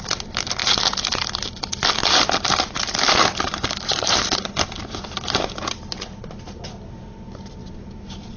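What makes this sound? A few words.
foil wrapper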